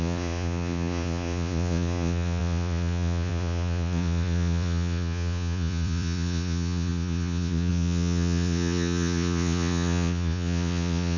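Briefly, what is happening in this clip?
Motorcycle engine running under way, heard from the rider's helmet with wind rush on the microphone.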